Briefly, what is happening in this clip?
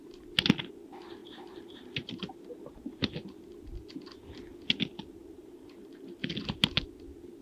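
Greater sage-grouse males strutting on a lek.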